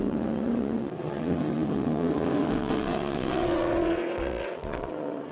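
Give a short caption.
A 2002 GMMG Tom Henry Camaro SS's V8 accelerating away, its pitch climbing through the gears and dropping back at each upshift.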